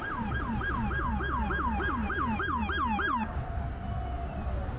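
Emergency-vehicle siren on a fast yelp, about three falling sweeps a second, over a low rumble. About three and a half seconds in the yelp stops and the siren slides down on one lower tone as it winds down.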